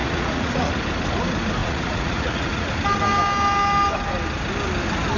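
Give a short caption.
Busy street noise of passing traffic and voices.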